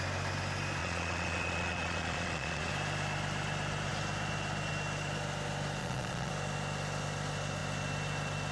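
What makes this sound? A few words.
diesel engine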